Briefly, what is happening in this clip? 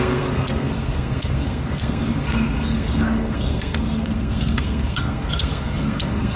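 Eating sounds: chewing with a scattered series of sharp mouth clicks and smacks, over a steady low background.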